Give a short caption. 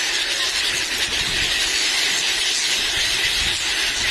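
A large flock of gulls calling all at once.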